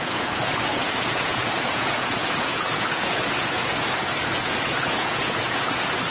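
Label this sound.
water stream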